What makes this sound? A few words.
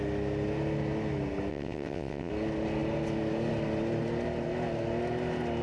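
UTV engine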